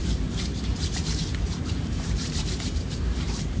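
Hands rubbing together with hand sanitizer gel for hand hygiene: a faint, steady rustle of palms and fingers.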